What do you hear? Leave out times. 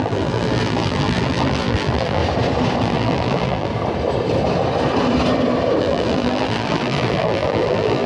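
Red-and-grey LHB passenger coaches of an Indian Railways express rolling past at close range.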